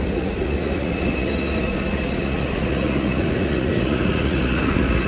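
Aircraft jet engines running steadily: an even roar with a thin high whine, growing slightly louder toward the end.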